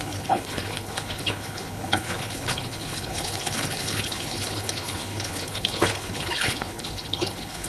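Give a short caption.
Home kitchen work sounds over a steady low hum: scattered light clicks and clatter.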